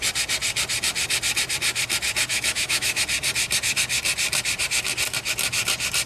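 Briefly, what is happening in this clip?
Sandpaper rubbed by hand in steady strokes over the steel plate of an old E.C. Atkins handsaw, scouring rust off near the tooth line.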